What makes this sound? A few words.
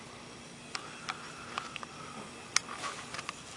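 room tone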